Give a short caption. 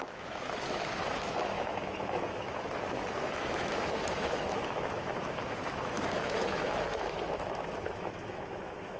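4x4 vehicles driving slowly over a gravel track: a steady rush of tyres crunching on gravel and wind.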